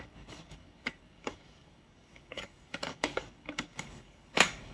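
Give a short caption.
Hard plastic clicks and knocks from a battery pack being slid into the body of a Dibea D008Pro cordless handheld vacuum.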